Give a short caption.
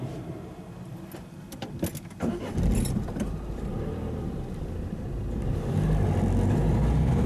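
A diesel multiple-unit train runs slowly over a level crossing while the crossing's pulsing warning alarm sounds.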